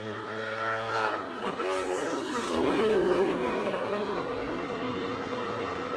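Aprilia RSV4 1,000 cc V4 engine of a Wolf GB08 Thunder sport prototype passing at speed: its note drops sharply in pitch about a second in, then holds steady as it fades away.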